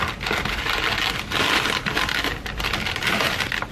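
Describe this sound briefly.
Whole mushrooms dropped with dull knocks into a stainless steel sink, and a plastic bag crinkling.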